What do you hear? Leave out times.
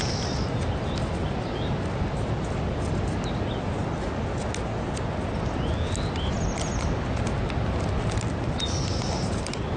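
Small birds chirping now and then, short high calls and little rising notes, over a steady outdoor hiss. Paper being folded by hand gives soft crinkles and taps throughout.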